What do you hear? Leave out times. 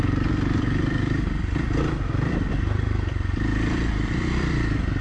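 Kawasaki KLX300R's single-cylinder four-stroke engine running hard on a trail, its pitch rising and falling as the throttle opens and closes, with a few sharp knocks along the way.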